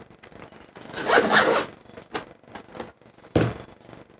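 Zipper on a hard-shell action-camera carrying case being pulled: one drawn-out zip about a second in, with smaller scratching and rubbing of the case. Near the end there is a soft thump as the case is set down on the desk.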